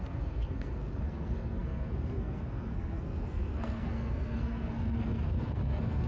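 City street traffic: a steady low rumble of passing vehicles, joined about three and a half seconds in by a steady low engine hum that stops near the end.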